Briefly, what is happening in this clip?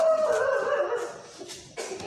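A cat yowling.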